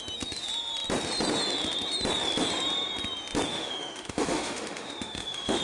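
Fireworks going off one after another: high whistles from rising rockets, sliding slightly down in pitch, over repeated irregular bangs and crackles from bursting shells.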